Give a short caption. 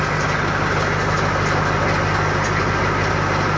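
The 6.2-litre V8 diesel of a 1986 Chevrolet K30 M1031 CUCV truck idling steadily.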